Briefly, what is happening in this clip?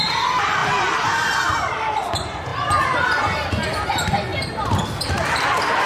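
Basketball game in a large gym: the ball bouncing on the hardwood court amid players' and spectators' voices, all echoing in the hall.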